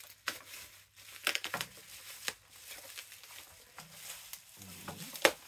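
Plastic bubble wrap crinkling and rustling as it is pulled off a small boxed ornament, with scattered sharp crackles; the loudest crackle comes near the end.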